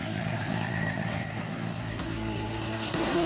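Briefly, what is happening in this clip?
Excavator's diesel engine running steadily under load while its hydraulic cutter wheel grinds through asphalt, with a constant rough, crackly noise from the cut.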